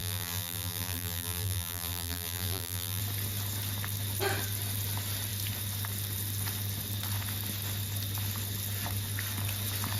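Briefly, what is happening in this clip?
A clay pot of duck soup simmering with a faint, steady bubbling patter over a low hum, and a few sharp clicks of metal chopsticks against the pot.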